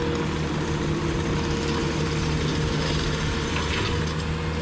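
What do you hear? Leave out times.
Case TR310 compact track loader's diesel engine running steadily while spreading rock.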